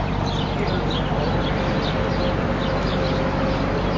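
A steady low engine hum, with a faint tone that slowly rises in pitch near the end. Small birds chirp over it in quick, short falling notes.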